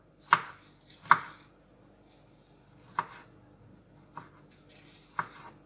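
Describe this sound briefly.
Kitchen knife chopping garlic on a wooden cutting board.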